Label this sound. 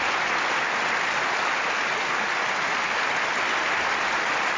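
applause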